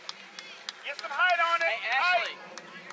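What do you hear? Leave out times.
Raised voices calling out across a soccer field: faint, distant calls throughout.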